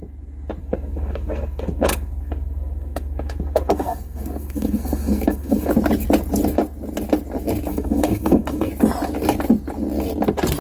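Hand screwdriver turning the screw of a refrigerator's plastic air-filter holder: a run of short clicks, scrapes and small rattles of the tool against the screw and plastic, over a steady low hum. It all stops suddenly near the end.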